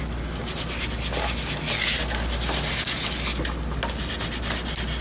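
A pastel stick rubbing and scratching over cardboard as lines are drawn, faint, with a few light clicks.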